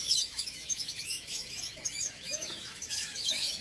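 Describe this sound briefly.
Many caged birds, lovebirds among them, chirping over one another in a dense, high, continuous chatter.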